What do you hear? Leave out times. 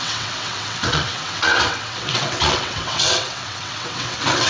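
Electric pot heaped with raw kangkong (water spinach), sizzling steadily underneath, with several sharp clicks and knocks scattered through.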